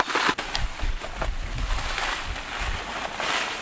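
Bubble wrap and a cardboard box rustling and crinkling in irregular crackles as a watermaker pump on its wooden board is lifted out, over a low rumble.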